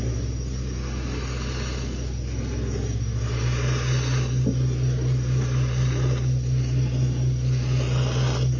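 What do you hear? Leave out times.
Hand milking: milk squirting in regular strokes into a metal pot of froth, over a steady low hum.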